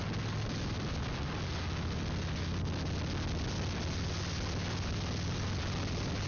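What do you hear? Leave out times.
Motorcycle engine running at a steady cruising speed, a constant low engine note under heavy wind rush on the microphone.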